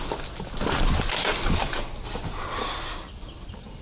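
Footsteps and rustling as someone walks over a debris-strewn barn floor, with a few sharp knocks and scrapes, loudest about a second in.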